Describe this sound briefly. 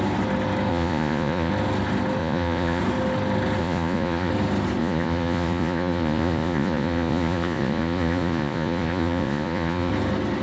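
Fortis metal lathe running just after being switched on: a steady mechanical hum from its motor and gearing, with a low regular pulsing.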